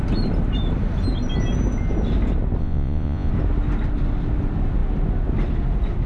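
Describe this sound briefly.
A bus driving along, heard from the driver's seat: a steady low engine and road rumble with occasional sharp knocks and rattles, and a faint whine that slides up and down in pitch.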